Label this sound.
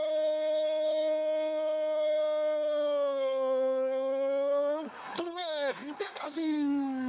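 commentator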